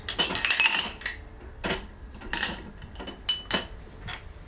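Dishes and cutlery clinking: a quick cluster of clinks in the first second, then single clinks about once a second.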